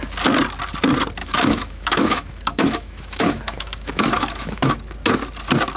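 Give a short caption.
Snow shovel scraping and chopping packed snow off a Boss XT snowplow blade, in quick repeated strokes.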